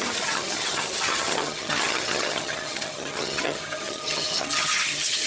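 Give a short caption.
Envipco ULTRA 48 reverse vending machine taking in plastic bottles fed one after another: a continuous din of clattering and crunching containers over the machine's running mechanism.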